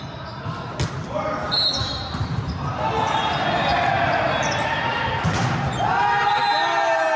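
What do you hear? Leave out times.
Indoor volleyball play in a large, echoing gym: the ball is struck and hits the floor again and again, shoes squeak on the court, and players shout and call out.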